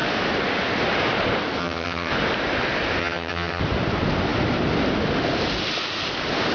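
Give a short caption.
Ocean surf churning and breaking against a rocky cliff below, a steady wash of water noise that swells a few times as waves hit.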